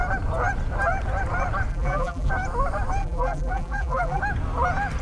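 A flock of birds calling continuously, many short rising-and-falling calls overlapping several times a second.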